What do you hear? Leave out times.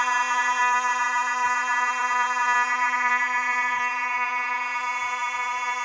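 FOS 6120 ceiling-mount fire alarm horn strobe sounding one loud, continuous, steady horn tone, in healthy working order.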